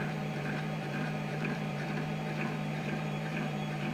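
Steady low hum of workshop machinery, with faint light ticks at fairly even spacing.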